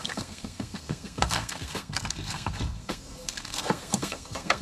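Irregular clicks and knocks of hard-shelled cooked blue swimmer crabs being handled and set down, with some crackling.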